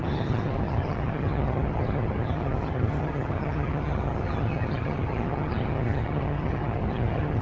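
Steady city street ambience: a low rumble of traffic, with a few faint high chirps.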